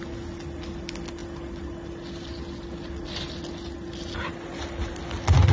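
Chef's knife chopping fresh sorrel on a wooden cutting board: a quick run of sharp chops near the end. Before that, soft rustling and light taps as the leaves are gathered and pressed into a bunch.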